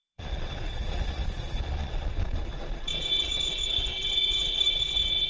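Loud low rumble of a moving vehicle's wind and road noise. About three seconds in, a steady high-pitched tone joins it and holds for about two and a half seconds, then cuts off abruptly.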